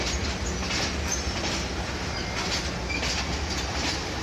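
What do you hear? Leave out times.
Passenger train cars rolling across a steel truss bridge: a steady low rumble with irregular clacks of wheels over the rail joints, and a few brief faint wheel squeals.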